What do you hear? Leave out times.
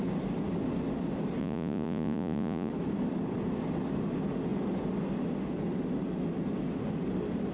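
Moscow metro train running at steady speed between stations, heard from inside the car: an even rumble of wheels and running gear that does not change.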